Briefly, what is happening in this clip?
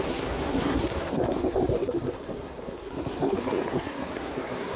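Small sea waves washing up over wet sand and breaking around rocks.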